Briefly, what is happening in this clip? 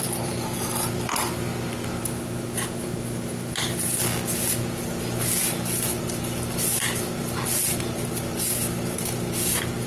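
Metal spoon scraping and tapping inside a stainless steel tin while a crumb base of Oreo crumbs and ghee is pressed down.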